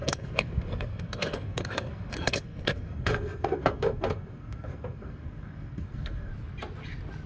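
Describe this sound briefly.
Metal clinks and taps of a stovetop moka pot being filled with ground coffee by spoon and screwed together.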